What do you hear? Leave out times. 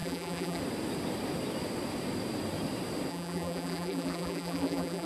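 Steady rush of a fast-flowing rocky river pouring through rapids, an unbroken roar of water.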